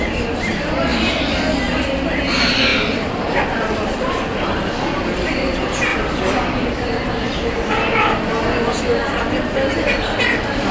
porto, mercato do bolhao - fruit sellers
fruit sellers, short soundwalk, (binaural)
16 October 2010, 10:20